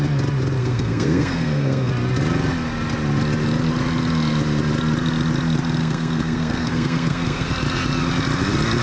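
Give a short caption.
Two-stroke mountain snowmobile engine running under way.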